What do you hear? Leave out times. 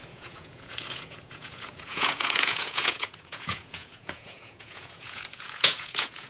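Crisp lettuce leaves torn apart by hand: a run of irregular crackling tears and crunches, with a sharp snap now and then.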